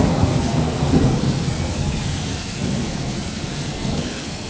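Low rumble of thunder slowly dying away over a steady hiss of rain.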